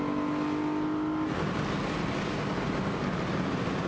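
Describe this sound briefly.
BMW M3 engine heard from inside the cabin.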